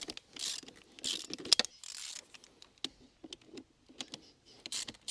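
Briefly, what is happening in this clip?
Ratchet wrench clicking as it is swung to and fro, undoing the tappet-cover bolts on a diesel engine. A few uneven strokes come first with one sharp click.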